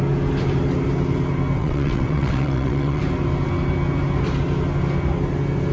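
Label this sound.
boat engine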